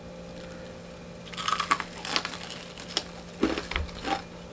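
Crispy fried chicken crunching and crackling close up as it is torn apart with a plastic-gloved hand. A quick run of sharp crackles starts about one and a half seconds in.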